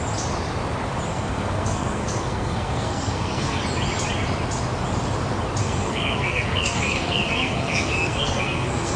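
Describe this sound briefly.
A bird chorus: many short, high calls repeated rapidly in bursts over a steady outdoor background hiss.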